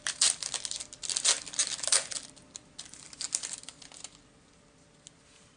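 Foil wrapper of a trading card pack crinkling and rustling as it is handled and pulled off the cards. The rustle is dense for about three seconds, then fades, with a few faint ticks near the end.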